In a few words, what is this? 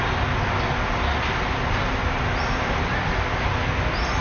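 animal call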